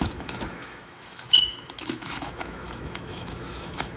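Trading cards and their plastic being handled: soft plastic crinkling with scattered light ticks, and a brief high squeak about one and a half seconds in.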